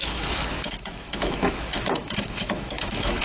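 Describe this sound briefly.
Plastic ink cartridges being pushed into a Canon Pixma MX922 printhead, a series of irregular clicks and rattles of plastic on plastic as they seat.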